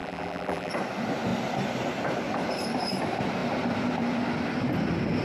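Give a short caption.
EN57 electric multiple unit pulling into the station. Its running noise grows louder as it comes past and slows.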